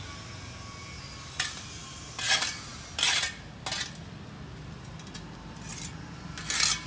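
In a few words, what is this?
shovel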